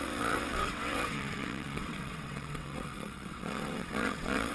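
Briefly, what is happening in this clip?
2006 Yamaha YZ250F four-stroke single-cylinder dirt bike engine under way on a trail.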